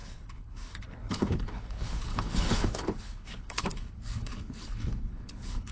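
A hand-pumped trigger spray bottle squirting glass cleaner onto window glass: a string of short, sharp spritzes, some in quick bursts, over a steady low rumble.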